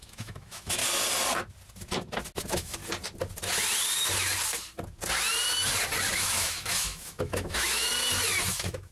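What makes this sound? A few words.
cordless drill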